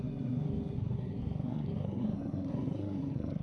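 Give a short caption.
Petrol walk-behind lawn mower engine running steadily while cutting long grass.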